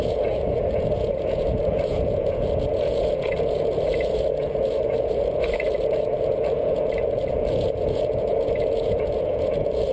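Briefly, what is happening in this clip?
Steady wind noise and road rumble on the microphone of a camera carried on a moving bicycle, with a few faint clicks and rattles.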